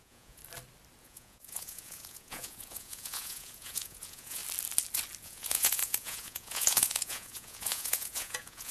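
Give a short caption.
Pink microfoam slime being stretched, folded and pressed by hand, its foam beads giving crackling, crinkly crunches.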